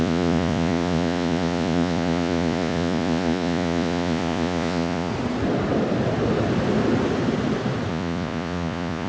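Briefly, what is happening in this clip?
The Rhine Falls, a large waterfall.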